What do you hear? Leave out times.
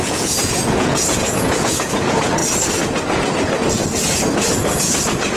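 Passenger train rolling along the track, its wheels clicking over rail joints in a continuous clatter with steady running noise.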